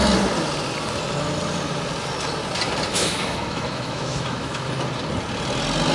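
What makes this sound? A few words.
garbage truck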